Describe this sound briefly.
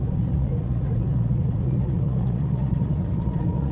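Inside a 2009 MAN 18.310 HOCL-NL city bus on the move: its MAN E2866 compressed-natural-gas engine running steadily, the engine note shifting as the bus speeds up and slows, with a thin high whine alongside.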